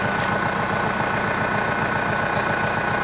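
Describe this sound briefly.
Compact orchard tractor's diesel engine running steadily while towing a subsoiler with its shanks in the ground.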